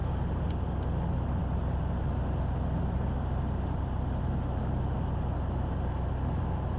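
River tour boat's engine running steadily from on board, a loud low drone with the rush of water and air along the hull.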